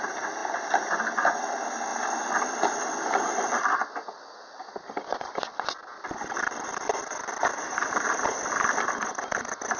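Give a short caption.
Model train running along the track: a steady light rattle of wheels and motor.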